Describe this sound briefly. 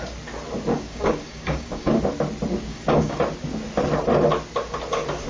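Plastic pet-door flap knocking and rattling in its frame as a pet squeezes through the small opening.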